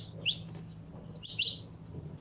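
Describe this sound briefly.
Saffron finch singing.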